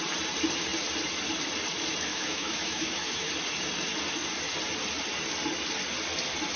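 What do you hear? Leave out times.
Shower running, its water spraying and splashing over a person's arm.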